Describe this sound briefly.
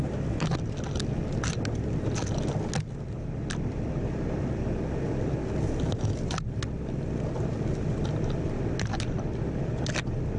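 ATV engine running steadily under load as the quad pushes along an overgrown trail.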